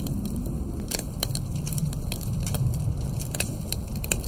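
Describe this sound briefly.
Log fire crackling with frequent sharp pops, over a low wind that swells and fades in gusts.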